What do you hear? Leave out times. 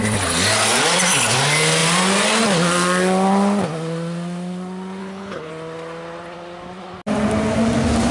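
Rally car engine at full throttle.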